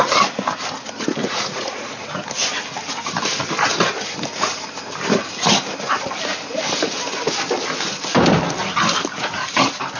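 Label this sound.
dog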